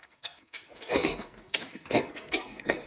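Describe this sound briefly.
Two people slurping noodles and soup and chewing: an irregular run of wet slurps and smacks.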